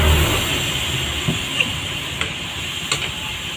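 Water poured into a hot metal wok of stir-fried broccoli, hissing and sizzling steadily. From about halfway in, a metal spatula clinks against the wok about four times as the vegetables are stirred.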